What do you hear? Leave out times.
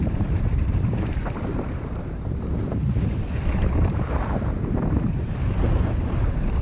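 Wind buffeting an action camera's microphone while a downhill mountain bike descends a dirt trail at speed, with tyre noise and the knocks and rattle of the bike over bumps.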